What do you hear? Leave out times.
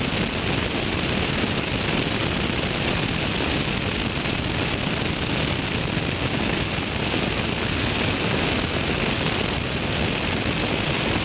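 Steady rush of airflow over a camera mounted outside a Tecnam P2002 Sierra's wing in level flight, blended with the drone of its engine and propeller, and a thin, high, steady whine above it all.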